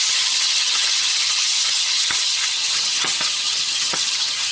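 Salmon fillet frying skin-side down in smoking-hot olive oil: a steady sizzling hiss with about three sharp spits of oil. This is the sizzle of a pan hot enough to crisp the skin.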